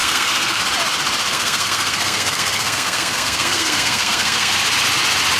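Steady, even mechanical noise of a stone crusher plant running, with no distinct rhythm or change.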